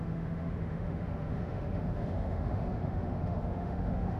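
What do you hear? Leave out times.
Steady road and tyre noise with a constant low hum from a car driving at speed, heard from inside the cabin.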